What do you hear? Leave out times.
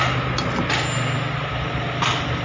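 A steady low engine hum, with scattered short sharp clicks and knocks.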